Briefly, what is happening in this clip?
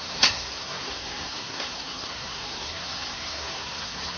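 Beef curry bubbling and simmering in a stainless steel pot, with a steady crackle of popping bubbles. A few sharp knocks of a utensil against the pot stand out.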